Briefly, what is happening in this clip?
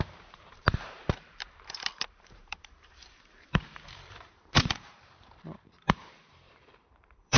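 More than a dozen shotgun shots. Some are loud and close, others fainter, and several come in quick clusters.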